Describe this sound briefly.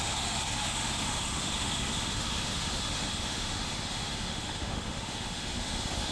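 Two-wheel power tiller's single-cylinder diesel engine running steadily as the machine works its rotavator through a flooded, muddy paddy field.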